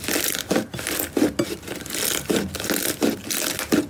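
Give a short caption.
Slime squeezed and kneaded by hand in a glass bowl, making dense, irregular crackling and popping clicks as air pockets burst.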